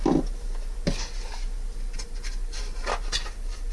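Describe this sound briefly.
Plastic case of a Kaiweets KM601 multimeter being handled and pried open after its screws are out: scattered sharp plastic clicks and knocks.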